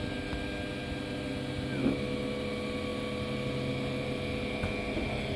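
Prusa i3 Hephestos 3D printer's stepper motors whining as it prints. The whine is a steady chord of tones that glides up at the start and changes pitch about two seconds in as the moves change.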